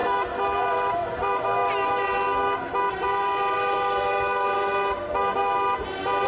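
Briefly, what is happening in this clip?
Several car horns honking together, held blasts at different pitches overlapping almost without pause, with only brief breaks: celebratory honking in a victory car parade.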